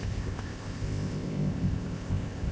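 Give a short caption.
Steady rushing, rumbling noise of water and wind.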